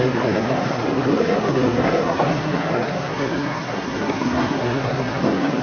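A man's voice, talking over a steady background noise.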